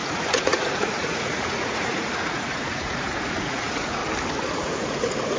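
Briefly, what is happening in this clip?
Shallow stream water running over rock, a steady rush.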